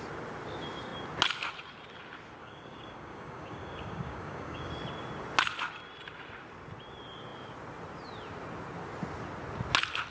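A baseball bat hitting three pitched balls about four seconds apart, each a sharp crack with a short ring after it.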